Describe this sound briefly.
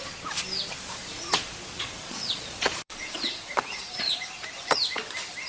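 Chickens peeping and clucking.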